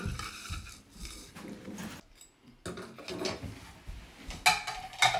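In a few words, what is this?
dishes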